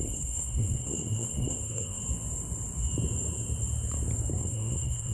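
Insects chorusing with a steady high-pitched drone, over a low rumble.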